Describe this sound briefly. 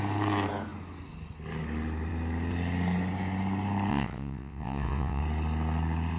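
Diesel semi truck pulling away under load, its engine pitch climbing through each gear with short breaks at the gear changes, about four shifts in all.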